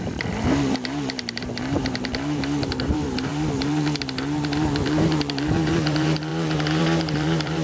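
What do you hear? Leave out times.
Fox .50 model aircraft engine with a Davis diesel conversion, a two-stroke compression-ignition engine, driving a 14x6 APC propeller.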